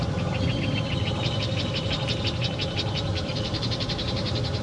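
A rapid, high-pitched pulsing trill from a calling animal, about ten short pulses a second, starting shortly after the beginning and growing louder.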